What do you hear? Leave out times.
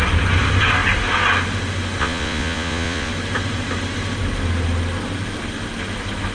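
Caterpillar 345C long-front demolition excavator's diesel engine running steadily, heard from inside the cab. Over it come clanks and scraping of scrap steel worked by the Atlas Copco CC 4700 scrap shear.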